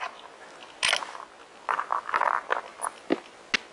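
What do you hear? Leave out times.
Savage 110 bolt-action rifle being worked by hand between shots: a quick run of sharp metallic clicks and clacks as the bolt is lifted, drawn back and pushed home to chamber the next round.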